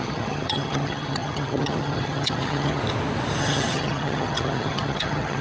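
Eating with plastic chopsticks from a glass bowl: a handful of scattered sharp clicks over a steady low background rumble.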